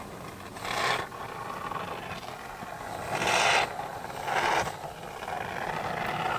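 Aerosol can of spray foam insulation hissing in short bursts as foam is squirted through its straw into the gaps between foam insulation boards, about a second, three and a half and four and a half seconds in, with a longer hiss building near the end.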